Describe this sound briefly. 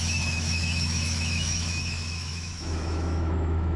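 Tractor engine running steadily as it pulls a planter close by, with a high squealing whine from the machinery over the engine note.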